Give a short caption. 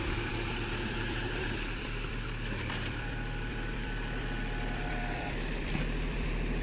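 New Holland 4710 Excel 4WD tractor's diesel engine running steadily under load as the tractor puddles a flooded paddy field with a rear rotavator, with mud and water churning.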